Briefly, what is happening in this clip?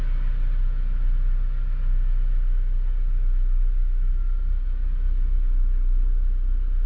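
A Honda Civic's four-cylinder engine idling steadily, a low even hum.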